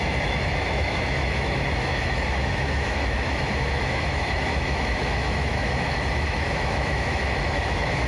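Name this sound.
freight train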